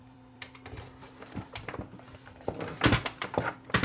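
Clicks, knocks and rattles of RCA cable plugs and the open DVD player's metal chassis being handled, a few scattered at first and coming thick and fast in the last second and a half, over a faint steady hum.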